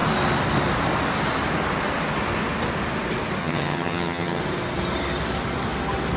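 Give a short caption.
Road traffic passing at a steady level: cars and a city bus driving by.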